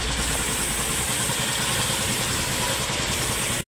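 Steady background noise with a low rumble like an engine running, which fades a little after the first second and cuts off abruptly to silence just before the end.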